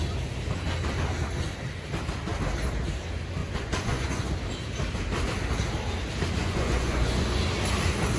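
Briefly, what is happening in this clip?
Freight train of covered hopper cars rolling past: steady rumble of steel wheels on rail, with clicks and clatter as the wheels cross rail joints.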